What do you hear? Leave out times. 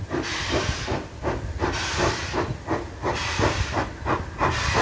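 Ivatt Class 2MT 2-6-2 tank steam locomotive working toward the listener, its exhaust chuffing in a steady beat.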